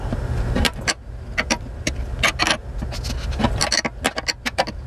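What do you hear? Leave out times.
Small hand opener cutting around the rim of a sealed steel ammunition tin (spam can): an irregular run of sharp metal clicks and scrapes with short pauses as it bites and levers along the lid, over a low steady hum.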